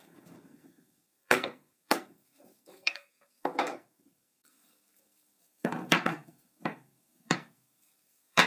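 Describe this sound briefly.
Wood-on-wood knocks and clunks: about a dozen sharp, irregular hits, some in quick pairs, as wooden bars and blocks are set down and knocked on a wooden workbench.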